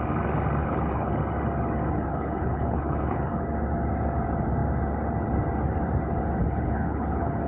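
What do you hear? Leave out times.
Single-thread chain-stitch fur sewing machine running steadily at high speed, overcasting the edge of a fabric strip.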